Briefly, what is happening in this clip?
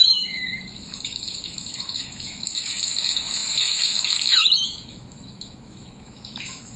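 Rainbow lorikeet chattering in high-pitched calls.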